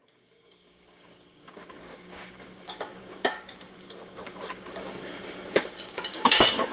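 Metal-on-metal clinking and ticking as a valve spring is compressed on an SR20DET cylinder head and the retainer is worked into place with a thin stainless steel rod. Scattered light ticks build into sharper clinks, with the loudest cluster near the end.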